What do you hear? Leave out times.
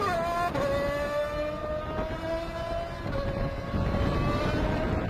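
Red Bull Formula 1 car's engine running at high revs.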